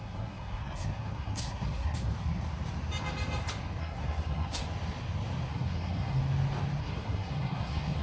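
A steady low engine-like rumble throughout, with a few sharp clicks and knocks and a brief squeak a little after two and a half seconds in.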